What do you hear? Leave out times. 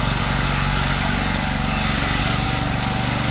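Toro zero-turn riding mower engine running steadily as the mower drives across the lawn.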